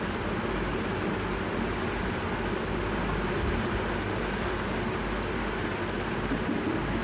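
Steady bubbling hiss of a pot of spiced biryani water coming to the boil on a stove, unchanging throughout.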